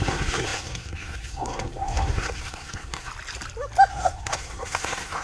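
Muddy puddle water splashing and sloshing irregularly as a dog rolls and wallows in it, with a person's voice calling out briefly twice.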